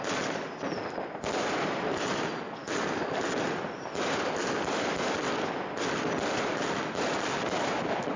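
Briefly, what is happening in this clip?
Zena Gold Box 70-shot consumer fireworks cake firing in a continuous barrage.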